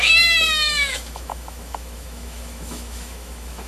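Tabby kitten meowing once: a single drawn-out meow about a second long, its pitch easing slightly downward, followed by a few faint clicks.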